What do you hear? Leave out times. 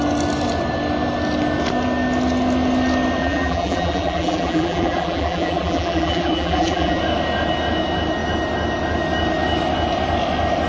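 EMD WDP-4D diesel locomotive's two-stroke V16 engine running just after start-up.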